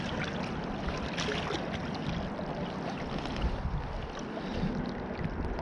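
Steady rush of a shallow river's current around a landing net held in the water, with a few brief splashes and knocks as a trout is handled in the net and lifted out.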